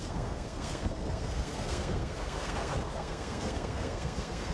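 Freight train of covered hopper wagons rolling past, a steady rumble of steel wheels on the rails, with wind buffeting the microphone.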